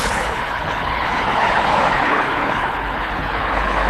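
Steady rushing outdoor noise with a low rumble underneath.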